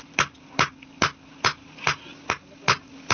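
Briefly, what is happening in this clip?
Hand hammer striking a red-hot iron rod on an anvil, forging it into shape.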